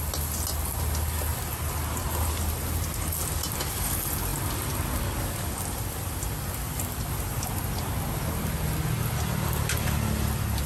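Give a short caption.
Seafood pad kra pow being stir-fried in a wok: a metal spatula clicks and scrapes against the pan over a low rumble.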